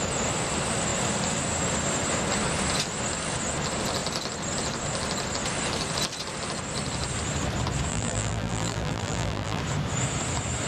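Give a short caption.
Bus engine and road noise heard from inside the cabin while driving.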